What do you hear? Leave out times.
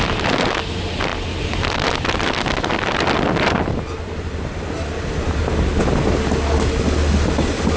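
Wind buffeting the microphone beside a moving Chepe passenger train, over the steady low rumble of the train running on the rails.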